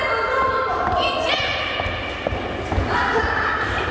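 Voices in a large, echoing gym hall, with a few dull thumps against the floor.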